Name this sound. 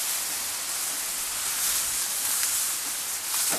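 footsteps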